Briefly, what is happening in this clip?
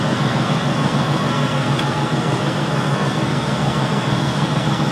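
Peterbilt logging truck's diesel engine running steadily at low revs as the truck crawls along at walking pace.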